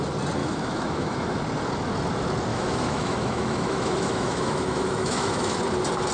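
Diesel engine of an Eicher refrigerated box truck running steadily as it drives past, a little louder near the end as it comes close.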